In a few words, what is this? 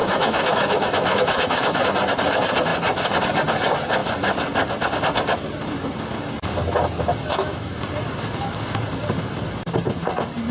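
hand saw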